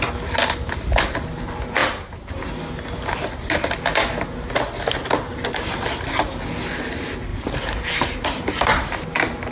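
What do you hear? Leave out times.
Lenovo Z570 laptop's plastic bottom memory cover being pressed back into place and a screwdriver turning its retaining screw: scattered sharp plastic clicks and taps.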